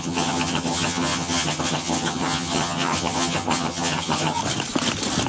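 Running footsteps on pavement with clothing and gear rubbing and knocking against a chest-worn police body camera, a dense run of knocks and scuffs.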